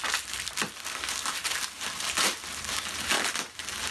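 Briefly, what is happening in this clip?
Plastic bubble wrap crinkling and crackling as hands grip and squeeze it, with a few sharper cracks.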